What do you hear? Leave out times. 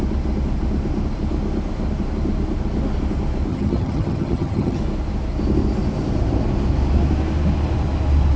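Caterpillar C13 ACERT diesel engine of a NABI 416.15 transit bus, heard from the rear seats, running with a steady drone.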